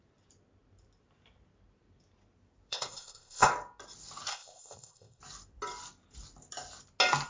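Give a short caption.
Metal spoon stirring chopped raw mango salad in a stainless steel bowl.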